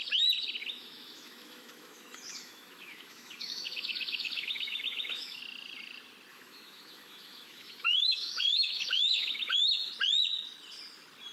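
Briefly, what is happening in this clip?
Young bald eagle calling from the nest.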